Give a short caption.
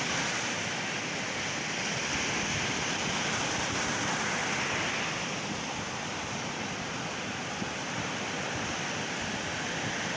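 Ocean surf breaking on the beach: a steady wash that swells louder several times as waves come in, with wind buffeting the microphone.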